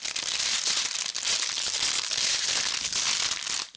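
A block of dry instant noodles being crushed by hand inside a sealed plastic bag of Ppushu Ppushu noodle snack: dense, loud crunching and crinkling that stops suddenly near the end.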